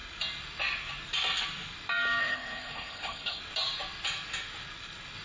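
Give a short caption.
A steel spanner clinking against nuts and bolts as they are tightened down onto a steel wheel's centre: scattered sharp metal clinks, scrapes and quick runs of ticks.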